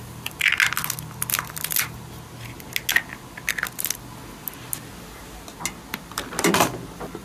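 Small plastic glitter jar being handled, opened and tapped over a tray: a scatter of sharp plastic clicks and crackles. The densest run of clicks comes a second or two in, and a longer, lower scrape comes about six and a half seconds in.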